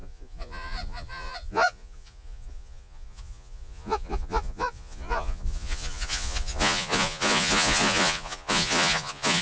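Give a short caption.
Canada geese honking, many short overlapping calls from a flock coming in over decoys.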